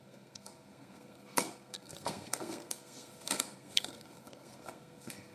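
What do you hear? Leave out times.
Small plastic Kinder Surprise toy pieces clicking and tapping as they are handled and fitted together by hand.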